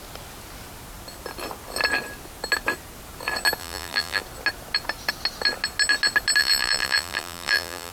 Portesham, Dorset, UK - church door and bells
opening of gate, church door and bells ringing
19 October 2013, 11:00